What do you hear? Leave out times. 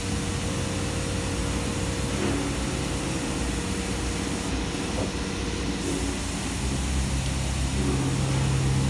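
Mori Seiki NV5000 vertical machining center running a drilling cycle: the spindle turns and coolant sprays as holes are drilled in bent sheet-metal cable bands.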